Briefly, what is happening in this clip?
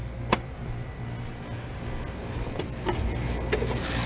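Steady low machine hum of a rooftop walk-in freezer condensing unit running.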